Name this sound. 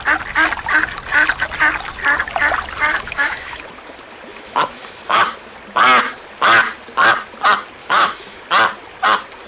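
duck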